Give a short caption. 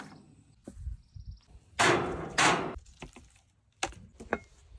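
Hard knocks and scrapes of grilling prep.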